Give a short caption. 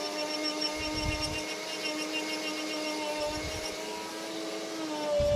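Flex-shaft rotary tool running a carbide burr against olive wood, power carving a spoon.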